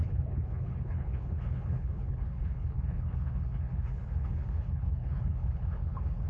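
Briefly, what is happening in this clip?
Diesel locomotive pulling passenger cars along the track, its engine running steadily with the wheels clicking on the rails.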